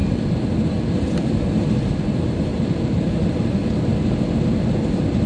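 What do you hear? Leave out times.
Airbus A320 cabin noise on final approach: steady engine and airflow noise with a steady hum.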